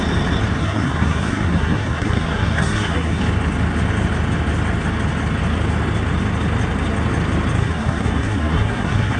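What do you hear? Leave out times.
Semi-truck diesel engine idling steadily.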